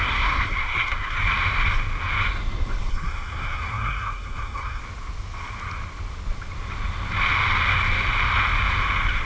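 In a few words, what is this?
snow sliding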